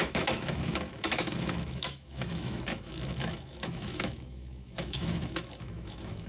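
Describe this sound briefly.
Two Marvel Iron Man and Thanos Beyblade X tops spinning on a plastic stadium floor. A steady whir runs throughout.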